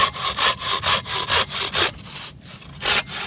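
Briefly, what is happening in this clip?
Silky BigBoy folding hand saw cutting through a split firewood log.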